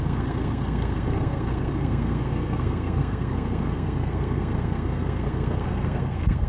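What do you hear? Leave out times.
Ford Endeavour's 3.2-litre five-cylinder diesel running steadily at low revs as the SUV crawls over a steep dirt off-road obstacle. A few short knocks can be heard now and then.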